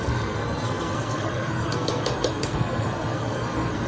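Steady fan noise with a low hum, from a kitchen vent fan over the stove, with a few light clicks about two seconds in.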